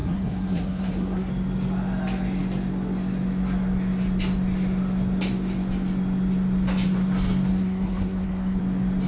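Voltas Vertis window air conditioner running with a steady low hum, with scattered light clicks and taps over it.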